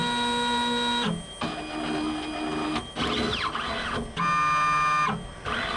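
Stepper motors of an automated pipetting robot whining as the arm and syringe move: three runs of steady whine at different pitches, each about a second long, with a quick up-and-down sweep in pitch about three seconds in.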